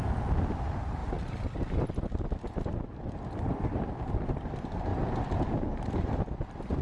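Wind buffeting a helmet camera's microphone during a fast mountain-bike descent on a rough dirt road, with frequent knocks and rattles from the bike over the bumps.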